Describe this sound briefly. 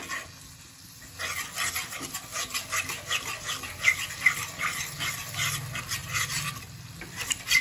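Thick onion masala gravy sizzling in a metal frying pan while a flat steel spatula stirs it, scraping and clinking against the pan again and again.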